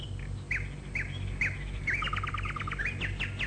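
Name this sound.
birds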